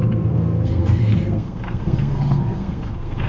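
Car engine running with a steady low hum, heard from inside the cabin as the car is slowly reversed into a parking space; the hum eases a little about one and a half seconds in.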